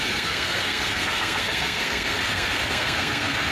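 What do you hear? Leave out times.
Freight train passing close by: an electric locomotive hauling a long string of covered hopper wagons.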